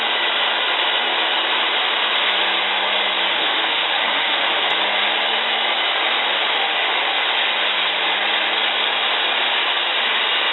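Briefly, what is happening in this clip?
CMI Hurricane C250 tracked forestry mulcher running flat out, its diesel engine and spinning mulching head grinding brush and small trees into chips. A loud, steady grinding drone whose pitch sags briefly a few times as the head takes load.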